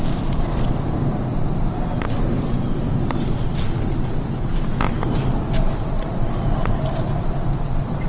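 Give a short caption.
Insect chorus: a steady, high-pitched trill that does not let up.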